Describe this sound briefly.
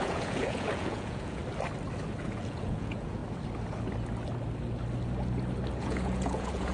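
Small waves lapping and splashing against the shoreline rocks.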